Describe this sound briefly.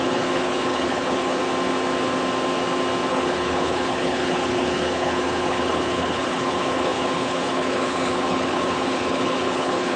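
Excel vertical machining center with a Fanuc 0M control running without cutting, a steady mechanical hum with several steady tones, as the tool is jogged down in Z for tool-length setting.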